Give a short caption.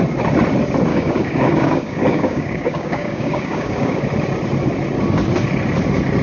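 Argo Bromo Anggrek express train running at speed, a steady rumble of wheels on rail with occasional clicks.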